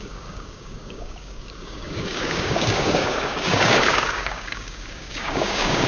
Cayeux-sur-Mer, France - The sea at Pointe du Hourdel
Sound of the sea, with waves lapping on the gravels, at pointe du Hourdel, a place where a lot of seals are sleeping.
1 November 2017